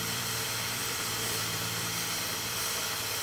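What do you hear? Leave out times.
Brazing torch flame hissing steadily while it heats a copper refrigeration coil tube to braze shut a hole burned through it.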